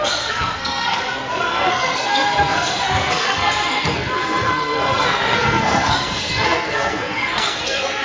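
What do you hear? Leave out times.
Basketball dribbled and bouncing on a hardwood gym floor during play, with voices of players and spectators echoing in the hall.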